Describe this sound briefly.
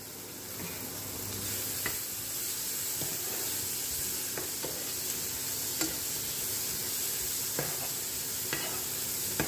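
Sweet corn kernels, green capsicum and tomato sizzling in a nonstick frying pan while a plastic spoon stirs them, with irregular scrapes and taps of the spoon against the pan.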